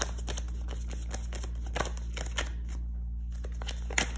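A deck of tarot cards being shuffled by hand: a quick run of card clicks and slaps, pausing briefly about three seconds in before a few more.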